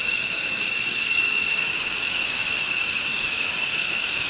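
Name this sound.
jet engine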